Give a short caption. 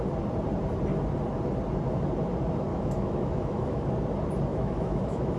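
Steady cabin noise inside a Boeing 777-300ER airliner in flight: a constant, even rumble of engines and airflow.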